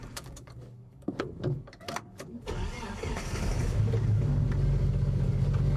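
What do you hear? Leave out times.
Jeep Wrangler YJ engine starting on a battery revived by a pulse charger's repair mode.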